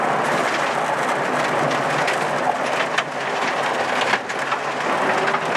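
Audi 80 quattro rally car at speed on gravel, heard from inside the cabin: a dense, steady rush of tyres on loose gravel and stones spraying against the underbody and wheel arches over the engine, with several sharp stone hits in the middle.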